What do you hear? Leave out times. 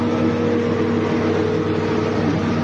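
Maize forage harvester running steadily as it cuts standing maize: a loud, unchanging engine and machinery sound with a steady hum.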